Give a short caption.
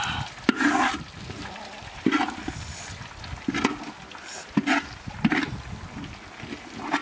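A wooden spatula scraping and knocking against a large metal wok, several sharp strikes with scraping between them, as fried eel pieces in oily sauce are scooped into a woven basket.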